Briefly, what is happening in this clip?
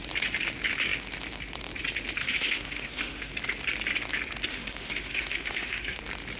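Wood fire crackling and popping with scattered sharp snaps.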